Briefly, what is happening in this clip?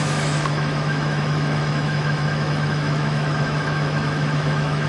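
Okuma MU-500 five-axis vertical machining center running during a grooving operation.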